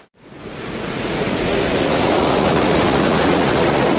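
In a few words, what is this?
paper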